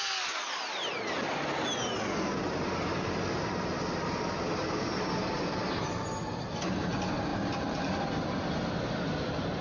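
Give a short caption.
Steady running noise of heavy machine-shop equipment, a continuous grinding rumble with a low hum.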